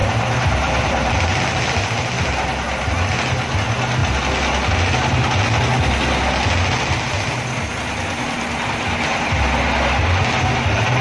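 Stationary diesel engine driving a kora-kora fairground ride, running with a loud, knocking exhaust. Its sound swells and eases every four to five seconds.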